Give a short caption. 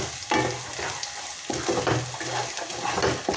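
Wooden spatula stirring and scraping thick pumpkin halwa in ghee in a kadai, folding in fried cashews and raisins, with a light sizzle.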